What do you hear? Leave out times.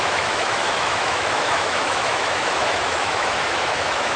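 Rushing floodwater on a street, with water surging up out of an overflowing drain: a steady, loud rush.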